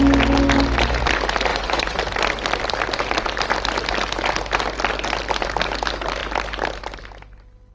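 The last held notes of a sung ballad's accompaniment end about half a second in, followed by applause: a dense crackle of clapping that fades out near the end.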